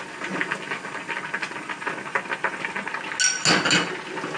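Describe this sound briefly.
Kitchen work: a few sharp clinks and knocks of utensils against dishes.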